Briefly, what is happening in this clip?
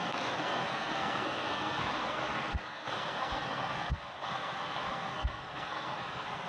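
John Deere 6140R tractor's diesel engine idling steadily, with about a dozen short, sharp low thumps scattered through.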